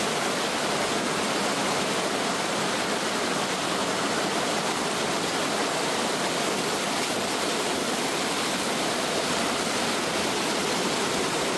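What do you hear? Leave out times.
A loud, steady rush of water with no breaks or strokes.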